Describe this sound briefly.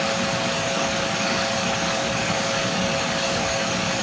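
Koblenz WD-2.5 L 2.5-gallon wet/dry shop vacuum run as a blower. After a few faint handling clicks.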